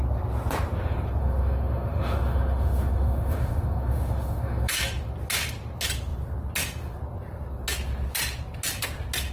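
Steel backsword blades clashing: one sharp clash about half a second in, then a quick exchange of about ten ringing strikes over the second half.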